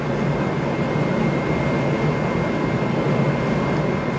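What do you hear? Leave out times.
A steady mechanical hum and hiss with a faint high steady tone, with a few faint clicks of metal dissecting instruments.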